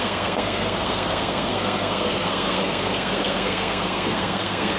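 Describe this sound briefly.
Steady rush of running water, with a low steady hum beneath it.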